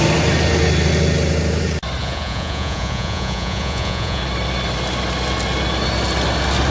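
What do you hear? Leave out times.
Claas Axion tractor's six-cylinder diesel engine running steadily under heavy load, pulling a reversible plough.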